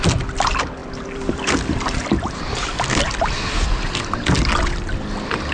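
Water splashing and dripping around a fishing kayak, with scattered knocks and clicks on the hull and gear, and a faint low wind rumble at the start.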